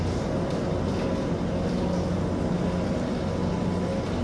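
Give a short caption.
Niederfinow ship lift's trough drive machinery running as the trough is lowered: a steady mechanical drone with several held hum tones, low down and higher up, over an even noise.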